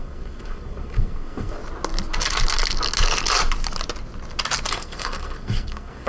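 Wrapper of a 2013 Bowman Draft baseball card pack torn open and crinkled. It is loudest from about two seconds in, with a second stretch of crinkling a little later.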